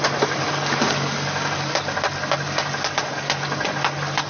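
A boat's engine idling with a steady low hum. From about two seconds in, a string of sharp clicks or knocks, roughly three a second, sounds over it.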